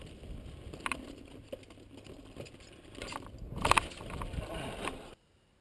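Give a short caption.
Mountain bike rolling down a dirt trail and onto a wooden ladder stunt, rattling and clicking over wind rumble on the microphone.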